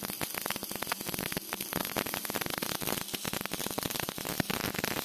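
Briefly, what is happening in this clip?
Stick (arc) welding on a steel shaft held in a lathe.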